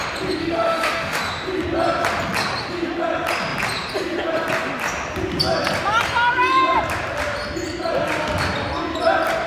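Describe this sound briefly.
Basketball bouncing on a hardwood gym floor during live play, with many short impacts, against a steady background of spectators' and players' voices echoing in a large gymnasium.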